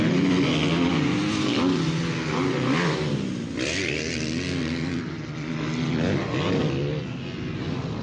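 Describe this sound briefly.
Several motocross dirt bikes racing around the track, their engines revving up and dropping off again and again as they take the jumps, with more than one engine heard at once.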